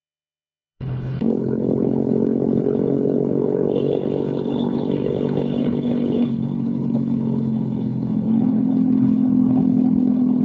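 Motorcycle engine running at a steady cruise on the road, starting after about a second of silence, with a slight change in its note about halfway through.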